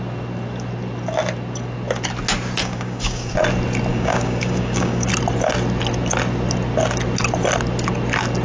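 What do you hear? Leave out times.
Close-miked chewing of a mouthful of raw skate (hongeo).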